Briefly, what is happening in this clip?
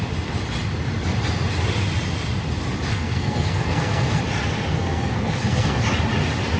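Container freight train rolling past: a heavy rumble with wheels clicking over rail joints.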